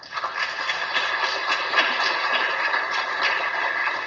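Audience applauding: a dense, even patter of many hand claps.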